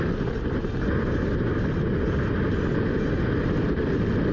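Freefall airstream rushing over a handheld camera's microphone as a steady, unbroken roar of wind noise.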